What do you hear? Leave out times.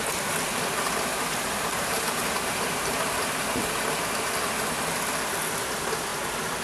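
Steady rain falling during a thunderstorm, an even hiss with a few faint ticks of nearby drops; no thunder.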